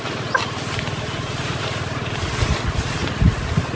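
A trapped rooster gives one short call about half a second in. A few low thumps follow in the second half.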